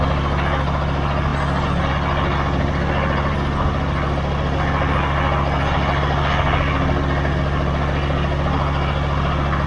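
Robinson R22 Beta helicopter running on the ground before take-off, its four-cylinder Lycoming piston engine and rotor turning at a steady, unchanging pace.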